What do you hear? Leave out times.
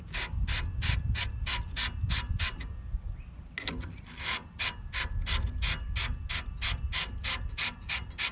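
Hand winch on a Lucas portable sawmill being cranked to set the saw carriage height.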